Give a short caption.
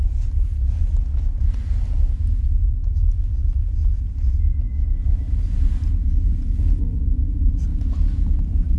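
A deep, steady rumbling drone, the kind laid under a tense horror-film scene, with faint scattered higher noises over it.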